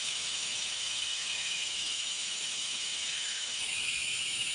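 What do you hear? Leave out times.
Mountain bike rear freehub ratchets buzzing loudly as the wheel freewheels.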